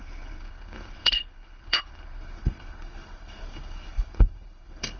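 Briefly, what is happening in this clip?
Fireworks going off in the distance: dull low booms at irregular intervals, with a few sharper cracks.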